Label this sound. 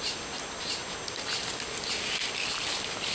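leaf litter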